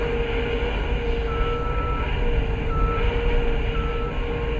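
Diesel engine of a Kershaw rail-mounted tie handler running, a deep rumble under a steady whine, with a higher tone cutting in briefly three times around the middle.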